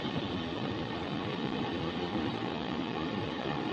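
Home-made 1/2-inch LPG jet burner running with a long blue flame: a loud, steady rushing noise of burning gas and forced air.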